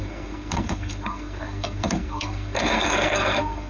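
Clicks of a finger pressing the push buttons on a Vaillant ecoTEC boiler's control panel, several in the first two and a half seconds, over a faint steady low hum. A brief hiss follows about three seconds in.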